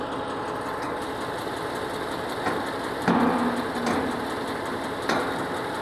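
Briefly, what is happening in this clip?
Steady drone of an engine idling.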